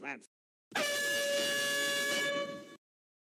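Handheld canned air horn blasting one loud, steady note for about two seconds, starting about a second in and tailing off.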